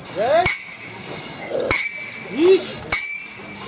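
Sledgehammer blows driving a block along a steel track, each a sharp metallic clang that rings on briefly; three strikes about a second and a quarter apart.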